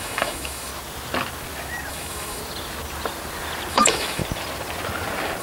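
Old home-video soundtrack: a steady low electrical hum with a few faint clicks, and one sharp loud click about three and a half seconds in.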